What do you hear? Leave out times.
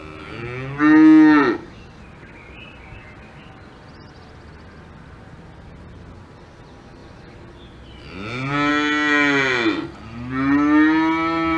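Cows mooing.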